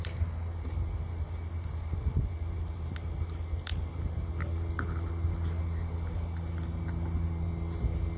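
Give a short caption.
A few sharp clicks and knocks from handling the wooden base box of a model hit-and-miss engine: a battery pressed into its holder, the box closed and set down on a glass table.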